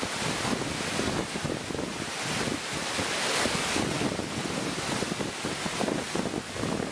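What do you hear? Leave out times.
Big-volume river whitewater at high flow, a breaking standing wave rushing and churning steadily, with wind buffeting the microphone in gusts.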